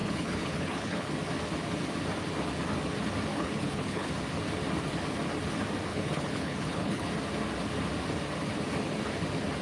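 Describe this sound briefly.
Indesit IDC8T3 8 kg condenser tumble dryer running mid-cycle: a steady, even hum of the turning drum and motor.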